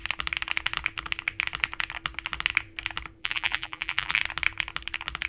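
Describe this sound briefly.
Typing on a Glacier 80 mechanical keyboard fitted with lubed, filmed Black Cherry Pie linear switches, a POM plate, PE foam and a tape mod, under GMK keycaps.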